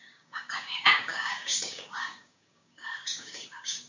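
A woman whispering close to the microphone in short breathy bursts, with a brief pause in the middle.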